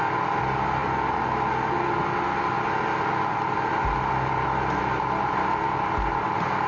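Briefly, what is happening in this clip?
High-pressure drain jetter's engine and pump running steadily while the jetting hose is fed down a drain line, here one clogged with grease.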